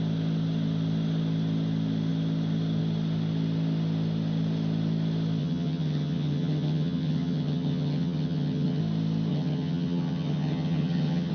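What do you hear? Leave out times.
Indoor skydiving wind tunnel fans running: a loud, steady drone of low hum tones over rushing air.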